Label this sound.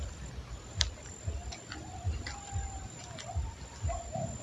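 outdoor ambience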